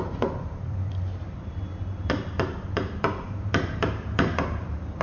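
Stylus tip tapping and clicking against the glass of an interactive touchscreen while words are handwritten: about a dozen soft, irregular ticks, most of them in the second half.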